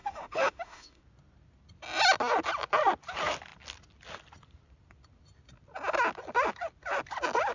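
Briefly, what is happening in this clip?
A machete blade sawing and scraping into the husk of a green coconut to cut a ring around its top.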